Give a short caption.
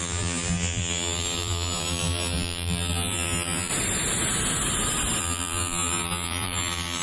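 Motors and propellers of a small quadcopter built with Lego motors, running steadily with a high whine and a rushing hiss. The hiss swells and fades slowly, swooshing up and down.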